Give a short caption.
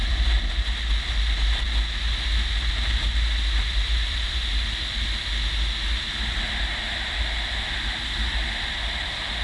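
A glider begins its takeoff roll on aerotow.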